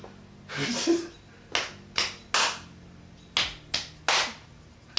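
Hands smacking: fists slapped into palms in two quick sets of three, about a second apart, with another set starting near the end. A brief, louder rustling burst comes about a second in.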